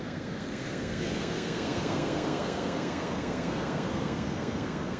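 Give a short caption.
Ocean surf breaking and washing up a sandy beach.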